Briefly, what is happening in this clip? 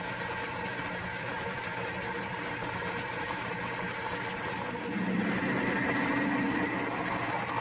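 Atlas 618 bench lathe running steadily while it drills and bores a metal pulley blank, a small motor and belt drive whine with the sound of the cut.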